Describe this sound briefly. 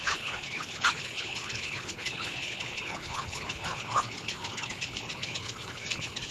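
Black-crowned night heron calls.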